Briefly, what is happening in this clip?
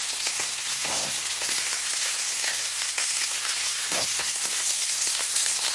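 Beef sirloin steak sizzling in an oiled grill pan.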